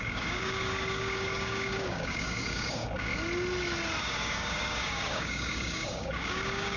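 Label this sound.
RC excavator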